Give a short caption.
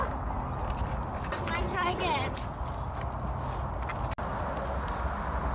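Skateboard wheels rolling slowly on a rough asphalt path, a steady rumble with a few sharp clacks.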